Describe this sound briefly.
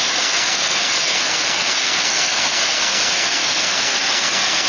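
Kravica waterfall's cascades on the Trebižat river rushing in a steady, even roar of falling water.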